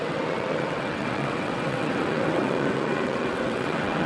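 Turbofan engines of an Airbus A319 running as the airliner rolls on the runway. The jet noise carries a faint high whine and grows steadily louder.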